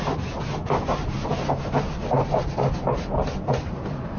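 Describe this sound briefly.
Garment steamer head brushed up and down a pair of trousers, making irregular bursts of rubbing and small clicks as it strokes the fabric.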